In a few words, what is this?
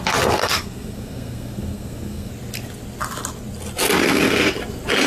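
chewing snack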